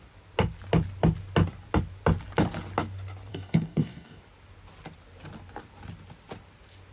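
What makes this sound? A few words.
stick on clay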